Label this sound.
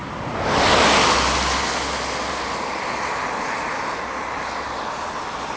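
car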